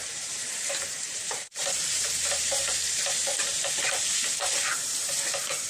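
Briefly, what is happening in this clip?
Pasta and chopped vegetables sizzling in a hot non-stick pan while a spatula stirs and scrapes through them over and over.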